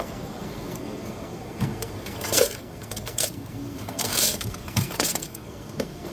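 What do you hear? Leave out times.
Ice cubes clattering into a paper cup from the ice dispenser of a Coca-Cola Freestyle soda fountain, in several short bursts.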